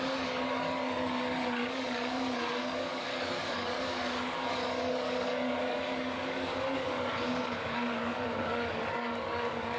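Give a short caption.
Chevy 2500 diesel pickup pulling a sled at full throttle.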